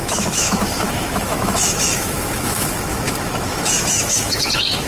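Birds chirping faintly in short clusters of high notes, with a quicker run of chirps near the end ending in a lower falling call.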